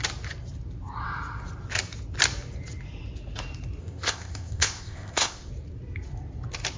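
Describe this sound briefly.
Plastic clicks and clacks of a bandaged 3x3 puzzle cube, a QiYi Warrior S with pieces superglued together, as its layers are turned by hand during a solve. The clicks come irregularly, in short runs of two or three, some sharper than others.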